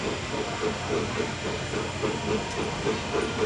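Two-foot narrow-gauge steam train running, with a steady hiss of steam and a fast, even beat of about four to five a second.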